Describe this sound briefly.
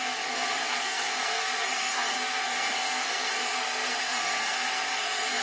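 Steady high whirring hum made of even hiss and several fixed tones, like a small drill. It is most likely quiet room noise played back sped up eightfold, and it starts abruptly.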